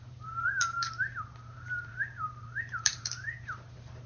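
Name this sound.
whistling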